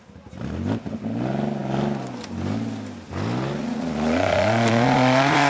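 Lifted off-road 4x4's engine revved in several short bursts, then pushed up and held at high revs as the truck claws up out of a snowy ditch, its wheels spinning and throwing snow.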